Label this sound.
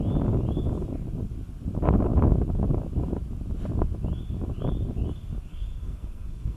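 wind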